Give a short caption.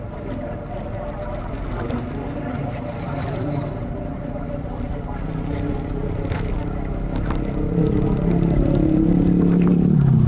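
Motorcycle ride: an engine running steadily under road and wind noise.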